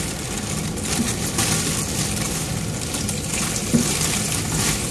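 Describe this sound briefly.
Flour-dredged shrimp deep-frying in hot oil in a fryer basket: a steady sizzle with crackling pops that grows gradually louder.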